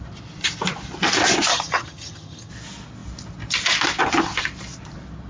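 Square origami paper being folded and unfolded along its diagonals by hand: a crisp crackling rustle in two bursts, about half a second in and again about three and a half seconds in.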